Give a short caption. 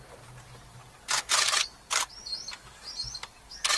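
Camera shutters clicking at irregular intervals throughout, some as single frames and some in quick bursts of several.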